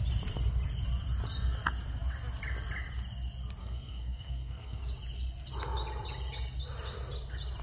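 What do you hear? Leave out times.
Steady high-pitched drone of insects with birds chirping here and there.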